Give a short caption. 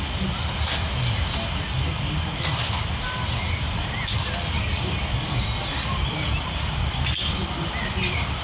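Outdoor ambience.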